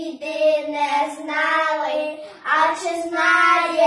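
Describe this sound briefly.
Two children singing a Ukrainian Christmas carol (koliadka) unaccompanied, in sung phrases with short breaths between them.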